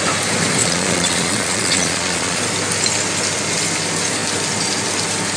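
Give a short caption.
Extec C10 mobile jaw crusher running while crushing concrete rubble: a steady diesel drone under the rattle and hiss of crushed rubble pouring off the conveyor onto the pile, with scattered sharp knocks of stone.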